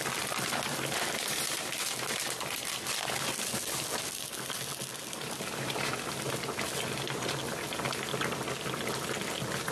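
Pot of jalapeños and tomatoes boiling for salsa: water bubbling with a steady crackle of many small pops.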